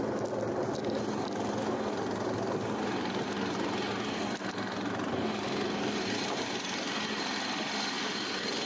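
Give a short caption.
Engine of an amphibious motorized tow unit (motobuksirovshik) running steadily and loudly as the machine drives through brush.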